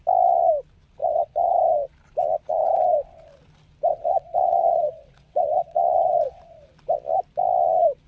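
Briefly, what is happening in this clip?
Spotted dove (tekukur) cooing over and over: a long series of low coos in short runs with brief pauses between them.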